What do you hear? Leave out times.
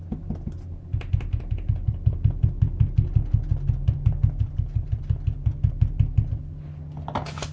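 Cotton ball dabbing ink through a paper stencil onto vinyl card on the desk.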